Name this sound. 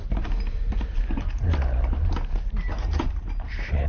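door lock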